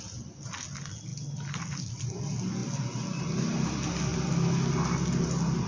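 Soft squishing of a hand mixing wet, mashed potato and flour dough in a steel bowl, with a low steady hum underneath that grows louder in the second half and cuts off suddenly near the end.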